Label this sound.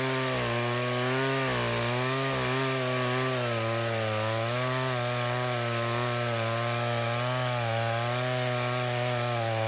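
chainsaw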